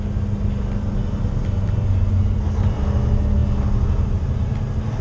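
Volvo VNX 300 day-cab truck driving at road speed, heard from inside the cab: a steady low diesel drone with a constant hum, growing a little louder about one and a half seconds in.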